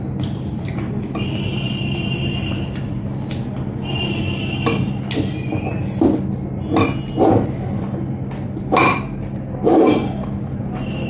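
Eating by hand from glass plates: flaky paratha torn and scooped through chilli chicken gravy, with a handful of sharp clinks and knocks against the glass plates in the second half, the two loudest about a second apart.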